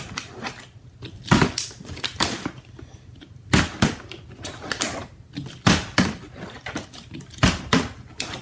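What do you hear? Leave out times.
Plastic water bottle flipped again and again onto a wooden floor.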